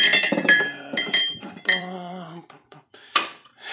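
Ceramic coffee mugs clinking and knocking together on a cupboard shelf as one is taken down, with a quick run of ringing clinks in the first second and a half. A short wavering tone follows about two seconds in, and a single knock comes near the end.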